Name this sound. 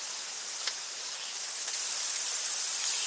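insect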